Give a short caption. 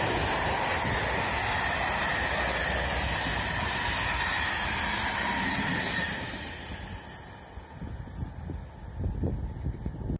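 Mixed freight train hauled by two BB 27000 electric locomotives in multiple passing through at speed.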